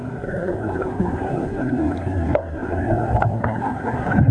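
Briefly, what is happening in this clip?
Scuba diver breathing underwater.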